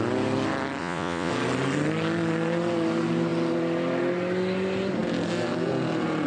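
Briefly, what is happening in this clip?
Several figure-8 race cars' engines revving hard at once, their pitch rising and falling over and over as the cars accelerate and lift around the dirt track.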